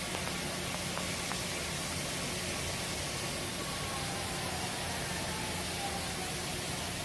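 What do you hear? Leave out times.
Pietro Carnaghi ATF-14 TM CNC vertical turn-mill running, its table spinning a large round workpiece: a steady machine noise with a low hum and a faint whine that slowly dips and rises in pitch.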